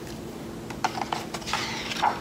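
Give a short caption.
Pages of a large hardcover picture book being handled and turned.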